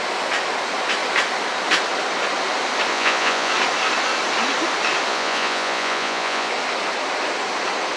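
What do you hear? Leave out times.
Steady industrial machinery noise.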